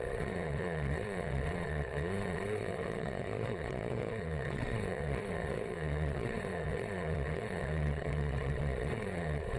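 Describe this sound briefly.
Dirt bike engine being ridden hard along a dirt trail, its pitch rising and falling again and again as the throttle is opened and closed and the gears change, with rushing wind noise over it.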